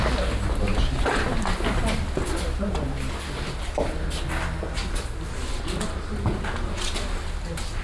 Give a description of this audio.
In the evening. Walking on the gravel path to the abbey church accompanied by some other visitors. Clervaux, Abtei St. Mauritius, Kiesweg, Am Abend. Auf dem Kiesweg zur Abteikirche laufend, begleitet von einigen Besuchern. Clervaux, abbaye Saint-Maurice, chemin en graviers, Le soir. Marche sur le chemin en gravier vers l’église de l’abbaye, accompagné de quelques visit, Project - Klangraum Our - topographic field recordings, sound objects and social ambiences